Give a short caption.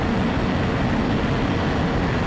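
Steady rush of riding wind noise on the microphone of a moving 2024 Yamaha R1, the bike's crossplane inline-four engine faintly underneath.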